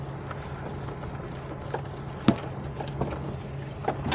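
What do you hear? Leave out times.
Steady low engine hum and scattered rattles and knocks heard from inside a moving vehicle.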